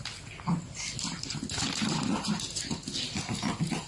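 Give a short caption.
Two Chihuahuas play-fighting, making quiet dog noises in a string of short, irregular sounds, with rustling of the bedding under them.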